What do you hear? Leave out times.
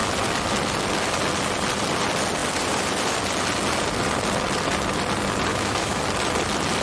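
Hirth F-33 single-cylinder two-stroke engine and propeller running steadily at cruise power, with heavy wind rush over the open cockpit.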